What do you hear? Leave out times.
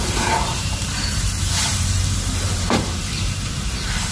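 A wooden spatula stirring and scraping a thick coconut, sugar and milk mixture in a nonstick pan over a gas flame, with a faint sizzle and a few sharp clicks. The mixture is being stirred without stop until it thickens to the setting stage.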